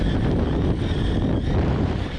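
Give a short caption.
Onboard sound of an Arrma Kraton RC monster truck driven fast over grass. Its brushless electric motor whines, rising and falling in pitch with the throttle several times, over a steady rumble of tyres and drivetrain.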